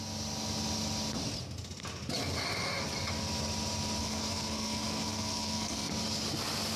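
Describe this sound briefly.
Vertical form-fill-seal powder packaging machine with auger fillers running: a steady hiss and motor hum.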